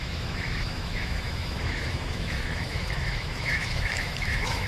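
A night-calling creature chirping steadily in short even pulses, about three a second.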